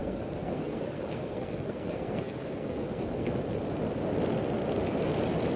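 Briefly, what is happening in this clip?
Steady wind rumble on the microphone and tyre noise from a bicycle rolling along an asphalt path.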